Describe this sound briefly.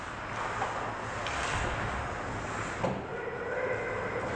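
Ice hockey play right at the net: skates scraping and carving the ice, with sticks and puck clacking in several sharp knocks during the scramble in front of the goal.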